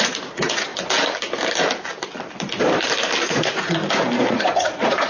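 Plastic packet of cashew nuts crinkling and rustling as nuts are shaken out of it into a blender jug, with many irregular clicks.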